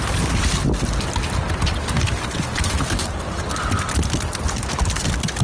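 Scattered sharp knocks and clunks at uneven intervals in a fishing boat, over a steady low rumble.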